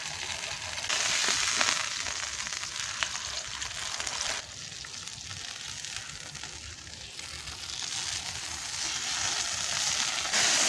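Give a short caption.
Steak sizzling in a hot frying pan over a campfire.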